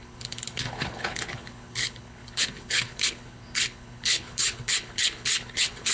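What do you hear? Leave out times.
Ratchet and socket backing out the long through bolts of a 12-volt Ford tractor starter.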